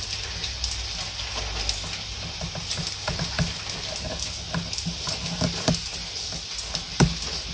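Steady rain falling over a low, continuous rumble, with irregular sharp drips striking a nearby surface; the drips come more often in the second half, and the loudest is just after 7 seconds in.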